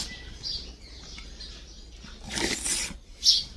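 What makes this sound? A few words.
bird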